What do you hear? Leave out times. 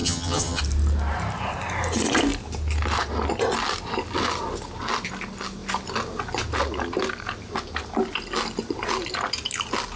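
Close-miked eating.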